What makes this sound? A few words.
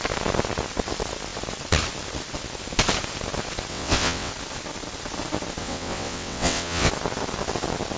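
static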